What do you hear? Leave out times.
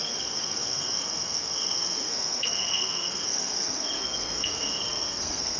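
Steady high-pitched insect chorus in woodland.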